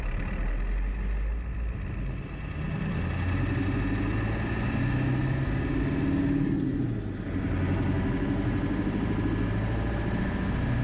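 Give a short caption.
1997 Ford F-350 pickup's engine running while the truck is driven. Its pitch climbs as it accelerates and falls back at each gear change, several times over.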